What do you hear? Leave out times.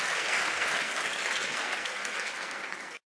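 Live audience applauding after a stand-up comedy punchline, tapering slightly.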